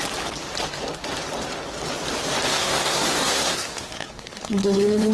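A clear plastic garment bag crinkling and rustling as a padded coat is pulled out of it, loudest in the middle. Near the end a voice holds one note for about a second.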